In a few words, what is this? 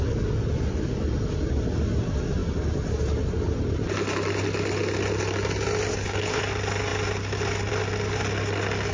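construction machinery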